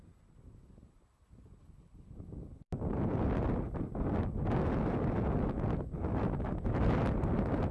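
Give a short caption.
Wind buffeting the microphone: a rough, gusting rumble strongest at the low end.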